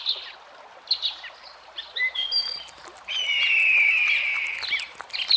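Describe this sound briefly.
A chorus of animal calls: many short calls in quick succession.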